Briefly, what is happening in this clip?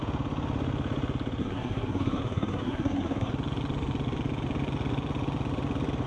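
Dirt bike engine running steadily at a low, even speed.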